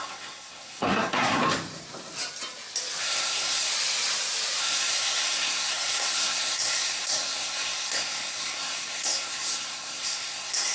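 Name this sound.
frying food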